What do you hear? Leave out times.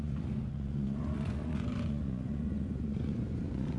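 Can-Am Renegade 800 ATV's V-twin engine running under way, its pitch rising and falling as the throttle changes.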